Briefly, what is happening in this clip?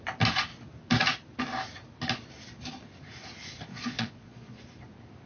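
Plastic threaded parts of a flat-pack corner shelf being screwed together by hand.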